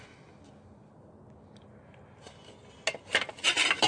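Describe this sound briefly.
Rusty metal parts being handled: scattered light clicks and clinks.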